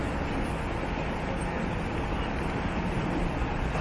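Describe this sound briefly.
Steady low rumble of city street traffic and a vintage Milan tram.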